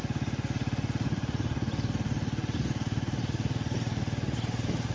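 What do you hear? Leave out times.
Motor vehicle engine running at a steady cruising speed, with tyre and road rumble, while driving along a forest road.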